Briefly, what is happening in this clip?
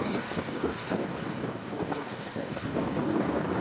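New Holland T7030 tractor's six-cylinder diesel working under load, driving a Pöttinger loader wagon whose pickup and chopping rotor gather a swath of grass for silage. A dense, continuous mechanical din that rises and falls a little as it goes.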